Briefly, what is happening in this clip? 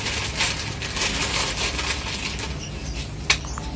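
Plastic instant-noodle packet and seasoning sachets crinkling as they are handled and opened.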